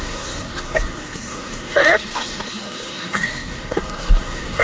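Sea water splashing and lapping with wind rumbling on the microphone, and a short exclamation from the angler about two seconds in while he fights a fish on the rod.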